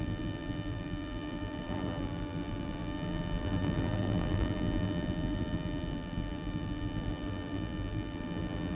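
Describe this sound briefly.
Electric motor and propeller of a Strix Stratosurfer FPV plane running in flight: a steady whine over rushing wind noise on the onboard camera's microphone.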